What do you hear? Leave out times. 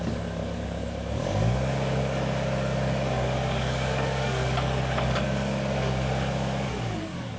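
2006 Bobcat T300 tracked skid steer's Kubota four-cylinder diesel engine running while the machine is worked. Its arms come down and it drives on its tracks.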